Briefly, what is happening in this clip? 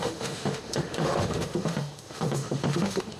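A wood fire under a cast-iron pot being fanned hard with a plastic fan, to keep damp wood burning. Runs of quick flapping whooshes of air, with short pauses.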